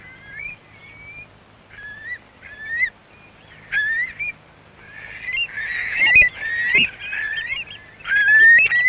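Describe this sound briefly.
A flock of wading birds, curlews among them, calling.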